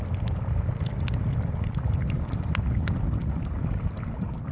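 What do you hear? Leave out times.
Steady low rumble, like wind buffeting the microphone, with scattered sharp crackles and clicks.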